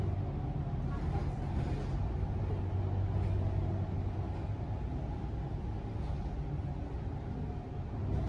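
Scania K230UB bus's rear-mounted diesel engine heard from inside the passenger cabin, a steady low drone with road noise while the bus drives. The drone is strong at first, eases off through the middle and comes back strongly near the end.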